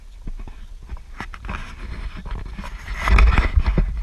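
Footsteps through long grass with rustling and scraping, then a loud rubbing bump about three seconds in as the action camera is handled and turned.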